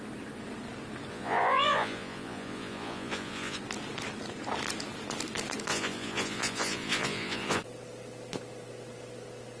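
A cat gives one short, wavering meow, followed by a run of irregular sharp clicks lasting about four seconds and one last click a little later.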